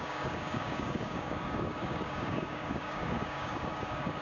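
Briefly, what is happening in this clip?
Fire pump engine running steadily.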